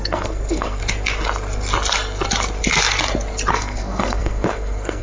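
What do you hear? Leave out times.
Close-miked chewing of a mouthful of frozen purple ice.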